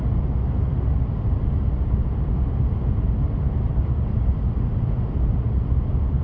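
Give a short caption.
Steady running noise of an N700S Shinkansen at speed, heard inside the passenger cabin: an even low rumble with a fainter hiss above it.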